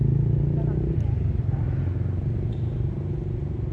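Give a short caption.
A motor vehicle engine running close by.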